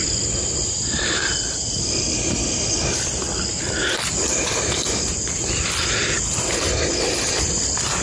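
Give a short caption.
Steady high-pitched shrilling of insects, with scattered faint rustles and light knocks.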